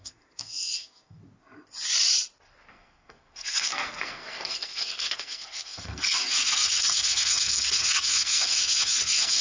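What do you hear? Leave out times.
A wooden axe handle is rubbed down by hand with an abrasive pad in fast, steady back-and-forth scrubbing.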